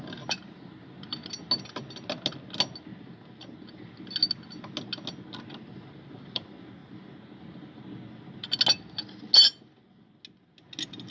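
Pipe wrench clicking and scraping on threaded plastic pipe fittings as they are turned tight, with scattered clinks of fittings and tools handled. A louder clatter comes about nine to ten seconds in.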